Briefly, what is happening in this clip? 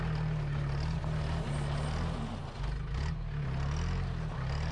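Off-road vehicle's engine labouring as it crawls up a rocky track, with frequent knocks and rattles from the vehicle jolting over rock.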